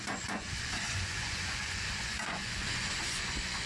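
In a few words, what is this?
cleaver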